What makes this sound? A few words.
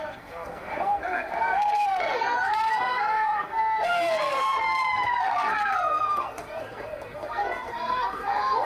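softball bat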